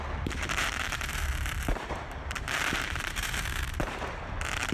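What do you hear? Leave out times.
Red Rhino 'Coco Loco' fireworks cake firing shot after shot.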